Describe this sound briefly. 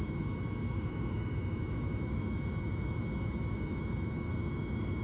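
Boeing 737-9 MAX's CFM LEAP-1B turbofans heard from inside the cabin beside the engine during the climb-out after take-off. A loud, steady rumble with thin high whines above it.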